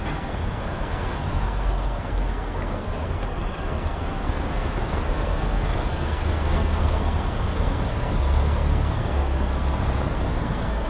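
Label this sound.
vehicle engine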